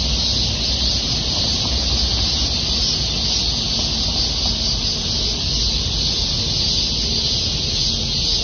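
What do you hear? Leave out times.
A chorus of cicadas buzzing in a dense, steady, high-pitched drone that never lets up.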